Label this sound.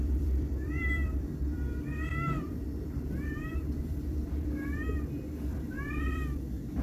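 kitten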